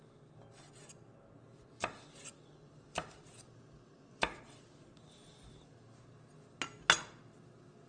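Kitchen utensils knocking and clicking during chili garnishing: five sharp, separate clicks at irregular intervals, the loudest near the end.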